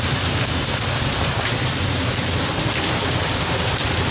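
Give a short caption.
Hurricane rain pouring down and driven by wind, a dense steady hiss with drops pattering on surfaces.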